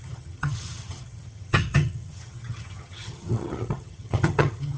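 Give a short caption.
Stiff leather bag panels being lifted, flexed and laid down on a cutting mat.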